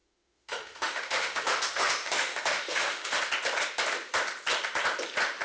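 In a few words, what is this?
applause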